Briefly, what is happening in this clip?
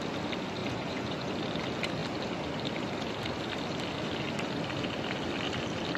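Cooking liquid bubbling and sizzling in a clay pot over a wood fire, a steady hiss with scattered small pops.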